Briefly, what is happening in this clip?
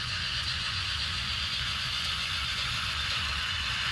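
HO scale model steam train running on the layout: a steady train rumble with a hiss above it, slowly growing louder as the train approaches.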